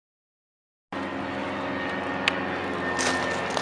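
Silence for about a second, then outdoor sound cuts in abruptly: a steady engine drone of even pitch, with a few small clicks.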